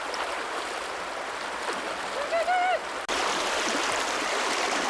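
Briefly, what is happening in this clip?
Shallow river rushing and gurgling over rocks, a steady wash of water whose loudness jumps up and down several times.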